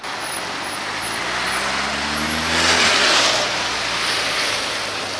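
Police motorcycle engine passing close by: its note grows louder, drops in pitch as it goes past about three seconds in, then fades under steady road noise.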